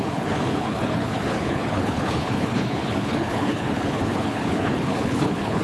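A 1964 Asea-Graham escalator with its original steps running, a steady mechanical noise with a few faint ticks.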